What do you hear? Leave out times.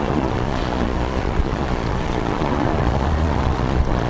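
Sea waves washing and breaking against rocks, with wind buffeting the microphone.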